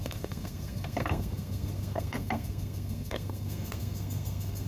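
Irregular sharp clicks and clinks of a hand tool tightening the air filter back on a Honda Foreman ATV, about seven in all, the sharpest about four seconds in.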